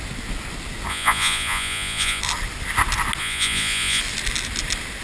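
Dogsled running along a packed snow trail: the runners scrape over the snow with a light, irregular pattering of the dogs' paws, and one sharp knock a little over three seconds in.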